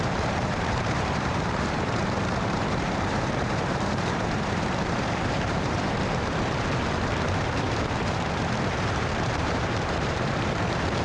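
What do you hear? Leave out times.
Steady wind rushing over a camera mounted outside a Cessna 172 in flight at about 150 mph, mixed with the sound of the plane's engine and propeller running.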